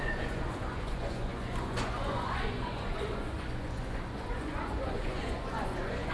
基隆火車站, Keelung City - Walking in the station
Go outside the station